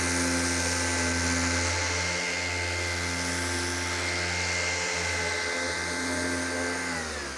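Electric random orbital sander running steadily as its pad sands across a wooden door panel, with a steady motor whine. About seven seconds in it is switched off and the whine falls in pitch as the motor spins down.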